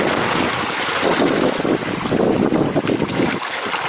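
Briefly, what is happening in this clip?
Water rushing and splashing along a sailboat's hull as it moves fast through choppy sea, with wind gusting on the microphone.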